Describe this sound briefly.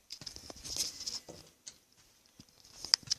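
Small animals scratching and shuffling in a wire cage, with irregular clicks, patters and rustles.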